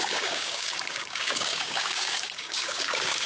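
Hooked smallmouth bass thrashing at the surface, a run of irregular loud splashes and sloshing water close by.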